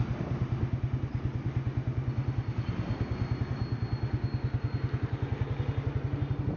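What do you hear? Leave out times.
Motorcycle engine running steadily under the rider while riding through city traffic, with a few short high-pitched toots heard over it.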